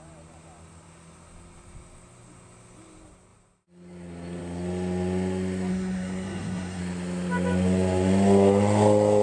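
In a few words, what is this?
truck engine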